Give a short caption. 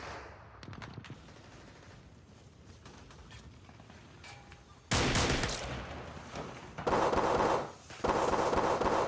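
Three bursts of rapid automatic gunfire.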